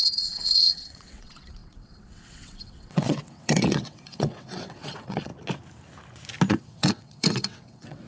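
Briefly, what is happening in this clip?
Something being hammered into the ground: a run of irregular thunking strikes, some in quick succession, with pauses between.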